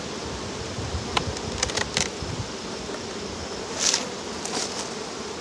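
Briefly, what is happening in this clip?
Honey bees buzzing steadily around an opened hive. A few sharp knocks and scrapes come from the wooden hive box being lifted off.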